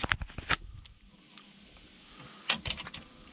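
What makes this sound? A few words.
boat handling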